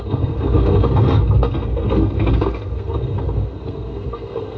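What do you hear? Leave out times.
Sound recorded down a drilled well pipe.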